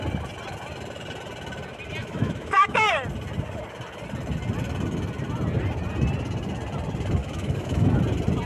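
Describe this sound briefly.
Wind rumbling on the microphone over indistinct crowd voices out in the open.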